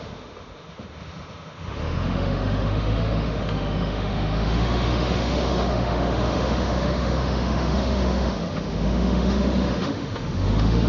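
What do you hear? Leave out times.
JCB backhoe loader's diesel engine running under load as the machine drives up out of the river.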